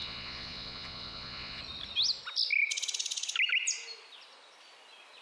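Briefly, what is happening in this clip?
Common nightingale singing: short varied phrases with brief pauses between them, mixing sharp rapid notes and clear whistles.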